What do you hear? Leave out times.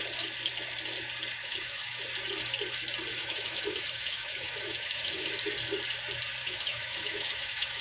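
Tap running steadily into a sink while water is splashed onto the face by hand, rinsing after a razor shave.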